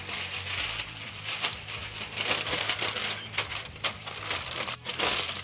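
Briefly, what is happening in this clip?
Aluminum foil being folded and crinkled by hand to wrap a rack of ribs, a continuous crackling rustle.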